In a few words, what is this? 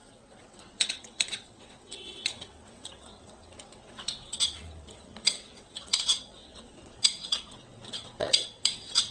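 spoon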